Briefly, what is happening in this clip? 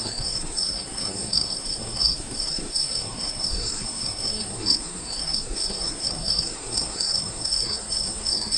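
Crickets chirping, faint: rapid, evenly repeating chirps over a continuous high-pitched trill.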